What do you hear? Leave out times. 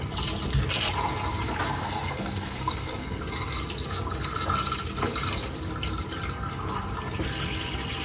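Kitchen tap running steadily, water fed through a hose into a fish's body and splashing out into a stainless-steel sink, flushing the blood out of the fish.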